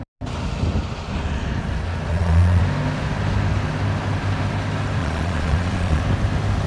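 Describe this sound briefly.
Fire truck engine running steadily.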